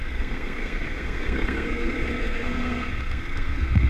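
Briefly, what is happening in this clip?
KTM trail bike engine running as the bike rides a rutted grassy track, the revs rising and falling with the throttle. A gusting low rumble from wind on the microphone and occasional knocks from bumps run underneath.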